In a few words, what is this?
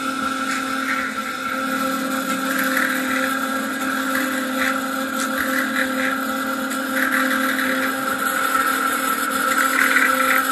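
drill press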